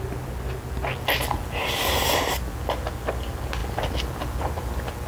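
A person slurping chapaguri noodles off chopsticks: one short airy slurp about two seconds in, with wet chewing and mouth clicks before and after it.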